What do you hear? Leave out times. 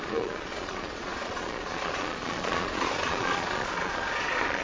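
Hand-cranked pasta roller machine rolling out a sheet of pasta dough.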